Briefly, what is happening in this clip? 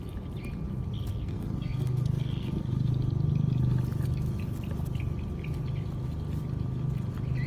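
Several puppies eating rice from plastic bowls: a steady run of chewing, smacking and lapping sounds.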